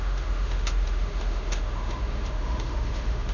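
Truck engine running steadily, heard from inside the cab while driving, with the turn-signal relay clicking about once a second.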